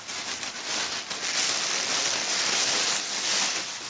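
Thin plastic bag crinkling and rustling as it is pulled off a loudspeaker driver, loudest about two to three seconds in, then dying away.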